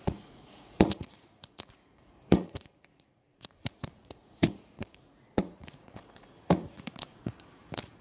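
Sharp clicks and knocks of hard plastic, about a dozen at uneven intervals, as a plastic toy capsule is handled and set on a table.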